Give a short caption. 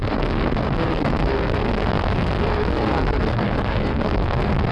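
Heavy wind rush over the microphone with the 1992 Yamaha FZR600's inline-four engine running underneath at road speed.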